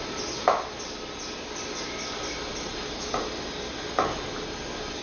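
Cheese knife cutting through a wheel of semi-hard cheese, its blade knocking on a wooden cutting board three times, the first knock the loudest. A run of short, high, falling chirps, about three a second, goes on through the first three seconds.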